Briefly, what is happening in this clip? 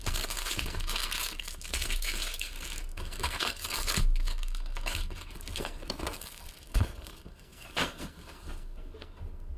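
Cellophane shrink-wrap torn and crumpled off sealed trading-card boxes, with the cardboard boxes opened and the foil-wrapped packs crinkling as they are pulled out and stacked.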